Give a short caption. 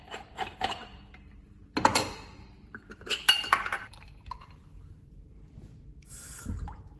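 Bialetti Brikka aluminium moka pot being unscrewed and taken apart by hand.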